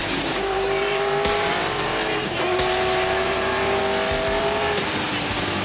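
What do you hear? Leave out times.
A V8 Supercar's V8 engine heard from inside the cabin, pulling hard with the revs climbing.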